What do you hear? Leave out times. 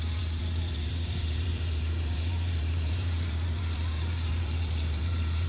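Challenger MT765C rubber-tracked tractor's six-cylinder diesel engine running steadily while it pulls a land-levelling implement, a deep, steady drone.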